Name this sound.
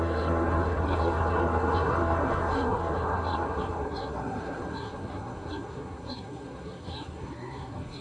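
rooster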